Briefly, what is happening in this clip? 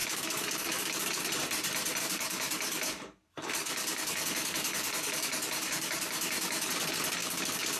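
Homemade five-cylinder compressed-air engine running fast on shop air, a loud, very rapid chatter of exhaust pulses.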